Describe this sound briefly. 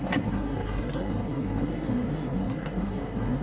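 Computer mouse clicks, scattered and often in quick pairs, over a steady low hum.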